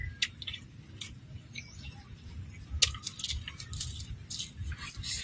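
A person chewing and biting fried duck close to the microphone, with irregular wet clicks and crunches.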